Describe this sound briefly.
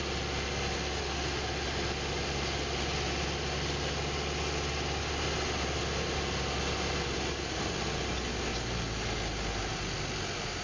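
Tour bus engine running at low speed in stop-and-go traffic, heard from inside the cabin as a steady hum whose low drone shifts pitch a few times.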